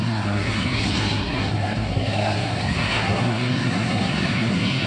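V8-engined Toyota Corolla doing a burnout: the engine is held at steady, high revs over the hiss of spinning, smoking tyres.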